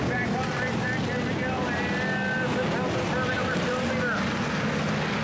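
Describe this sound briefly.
A field of dirt-track hobby stock cars racing, their engines running together in a steady, continuous drone that rises and falls as the pack passes.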